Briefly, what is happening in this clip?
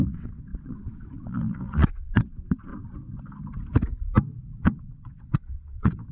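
Small boat rocking at rest: a faint low rumble of water against the hull.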